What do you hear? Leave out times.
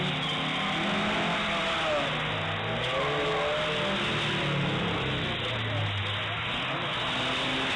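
Ford Escort drift cars' engines revving hard and dropping back again and again, the pitch rising and falling with each throttle blip, with more than one car audible at once.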